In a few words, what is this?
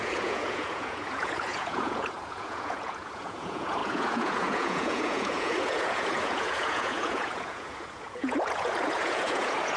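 water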